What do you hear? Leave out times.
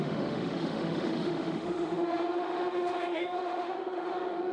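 London Underground Jubilee line train running through a deep tunnel.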